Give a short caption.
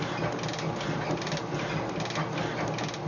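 Sheldon 12-inch metal shaper running and cutting gummy steel, its ram stroking back and forth in an even rhythm with a click on every stroke over a steady motor hum.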